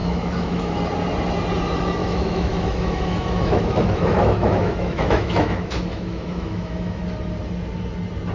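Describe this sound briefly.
Interior running noise of an NJ Transit Multilevel passenger coach in motion: a steady low rumble of wheels on rail with scattered clicks and knocks.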